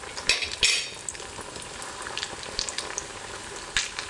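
Potato-stuffed bread rolls deep-frying in hot oil: a steady sizzle full of small crackles. It flares up loudly twice about a second in, and again near the end as another roll is lowered into the oil.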